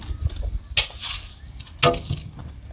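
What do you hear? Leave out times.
Trowel scraping and tapping wet mortar on concrete blocks.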